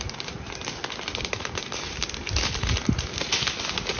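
Small plastic packets of diamond-painting drills being handled, faint irregular crinkling of the plastic.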